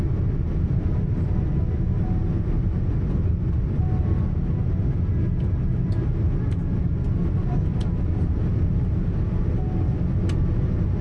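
Steady low rumble of a Boeing 787-10 in flight, engine and airflow noise heard inside the cabin, with a few faint ticks.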